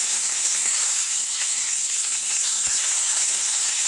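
Mustard oil sizzling in a kadai with dried red chillies, curry leaves and freshly added black mustard seeds, frying a tadka: a steady high hiss.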